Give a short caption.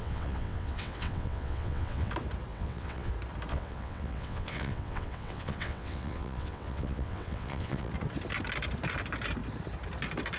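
Steady low rumble of an outboard motor running at slow trolling speed, mixed with wind on the microphone.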